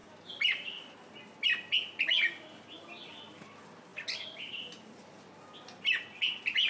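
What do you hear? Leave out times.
Red-whiskered bulbul singing.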